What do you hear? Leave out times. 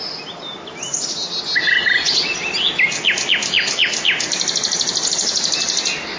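Common nightingale singing.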